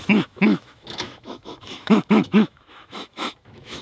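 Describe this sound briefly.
A person in a gorilla costume making short gorilla-like hoots and grunts, often two or three in quick succession.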